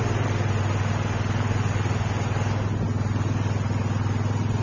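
Small motorcycle engine running at a steady, even pace while ridden through floodwater, with a steady hiss of water churned up by the wheels.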